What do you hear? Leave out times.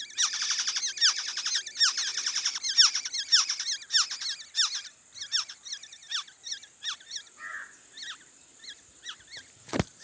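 Nestling songbirds begging at the nest.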